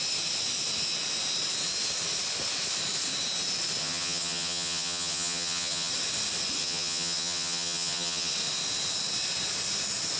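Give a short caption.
Aircraft turbine engine running steadily, a high multi-tone whine over a constant rush of noise.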